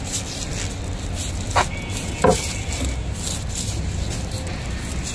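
Insulated AC copper pipe being pushed by hand down into a PVC conduit pipe: faint rubbing and scraping, with a light click about one and a half seconds in and a sharp knock just after it.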